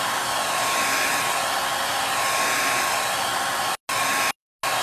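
Handheld hair dryer blowing steadily over a chalkboard sign to dry freshly applied chalk paste, with a thin steady whine in its rush of air. The sound cuts out to silence for brief moments about four seconds in.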